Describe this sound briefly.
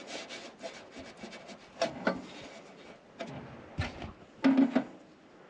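Hand rubbing and feeling along sheet metal, with scattered knocks and clatter.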